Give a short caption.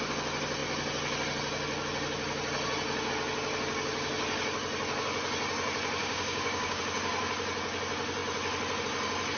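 Sawmill band saw running with a steady machine hum.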